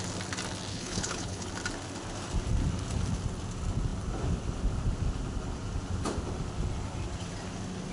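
Batasa-making machine running with a steady low hum, with scattered light clicks of hard gur batasa drops. A rougher low rumble runs from about two and a half to five and a half seconds in.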